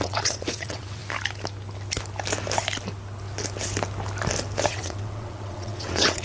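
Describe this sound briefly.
A goldendoodle's mouth sounds close to the microphone.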